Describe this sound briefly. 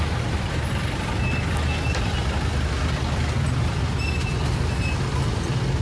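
Street traffic: a steady low engine rumble.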